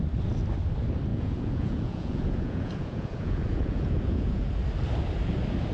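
Wind buffeting the microphone in a steady low rumble over the wash of the sea along a jetty.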